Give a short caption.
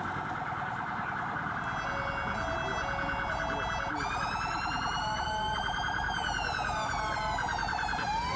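Several police sirens sounding at once from a passing police motorcycle escort, slow rising-and-falling wails overlapping a fast yelp.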